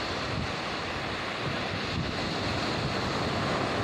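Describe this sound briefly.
Surf breaking and washing up a sandy beach in a steady rush, with wind buffeting the microphone in low, gusty rumbles.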